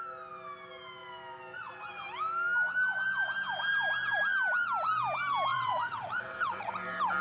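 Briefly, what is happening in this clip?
Emergency vehicle sirens passing, going from a slow rising and falling wail into a fast yelp, their pitch dropping as they go by and fading away.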